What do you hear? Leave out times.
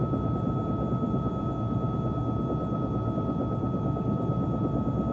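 Helicopter engine and rotor noise heard from on board.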